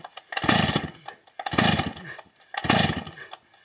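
Vintage Stihl 045 AV two-stroke chainsaw being pull-started: three hard pulls on the recoil starter about a second apart, each turning the engine over in a short burst without it starting and running.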